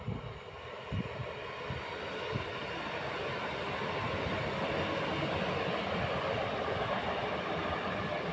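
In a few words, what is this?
electric train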